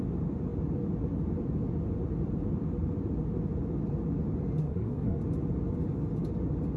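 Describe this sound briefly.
Steady in-flight cabin noise of an Airbus A320neo heard from a window seat: an unbroken low rumble of engines and airflow, with no change in pitch or level.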